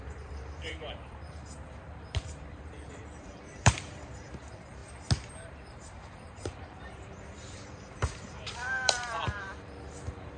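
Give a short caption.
A volleyball rally.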